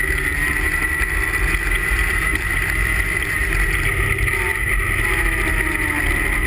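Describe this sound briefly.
340 cc two-stroke racing snowmobile engine running hard, heard from on board, over a steady high whine.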